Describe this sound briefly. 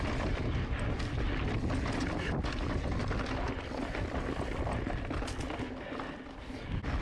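Mountain bike ride: wind buffeting the camera microphone, knobby tyres rolling over dirt and loose rock, and the bike rattling over bumps.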